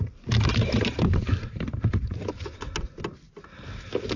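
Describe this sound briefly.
Irregular knocks, clicks, scrapes and rubbing of hands working tight rubber coolant hoses, bit by bit, onto the pipes of a new car heater core.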